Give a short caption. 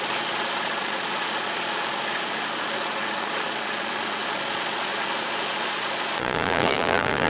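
Skid-steer loader engine running steadily, with a few faint clicks.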